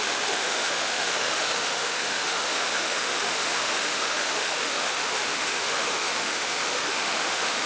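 Flowing stream water rushing steadily, an even hiss with no breaks.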